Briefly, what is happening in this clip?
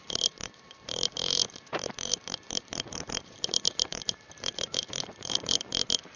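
Mallet driving a wood chisel into a green ironbark log to cut a mortise.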